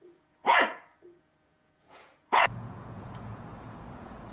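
Small Havanese–Shih Tzu mix dog barking: two sharp single barks, the first under a second in and the second about two and a half seconds in. After the second bark a steady low background noise sets in.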